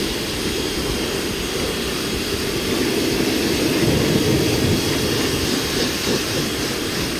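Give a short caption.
Pressure washer running and spraying a jet of water over a car's engine bay: a steady, loud hiss and rush of motor, pump and spray.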